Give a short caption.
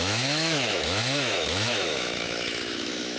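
Gas chainsaw bucking a pine log, its engine pitch rising and falling over and over as it works through the cut.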